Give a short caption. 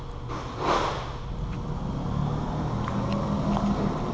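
A plastic bag remover machine running.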